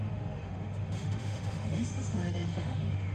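Steady low drone of a car's engine and road noise, heard from inside the moving taxi's cabin, with voices talking over it.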